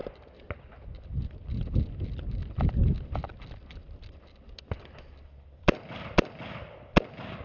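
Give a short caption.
Knight's Armament SR-15 5.56 mm rifle fired in several strings of quick, sharp shots.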